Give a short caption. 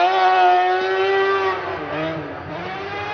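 Rally car engines at race revs on a snowy special stage.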